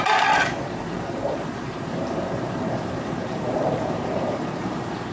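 A brief splash and clatter at the aluminium stockpot of seasoned water right at the start, then a steady hiss from the burner under the pot.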